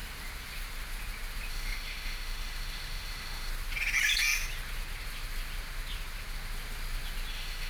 北投硫磺谷遊憩區, Taipei City - bird